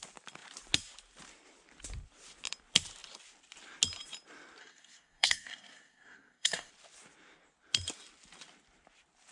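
Dry pine branches being struck and snapped off with a hand tool: sharp cracks and snaps about once a second, a couple with a brief metallic ring.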